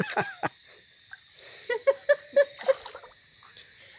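Steady high insect buzz, with a brief voice-like cry just after the start and a quick run of about six short, evenly spaced pitched calls about two seconds in.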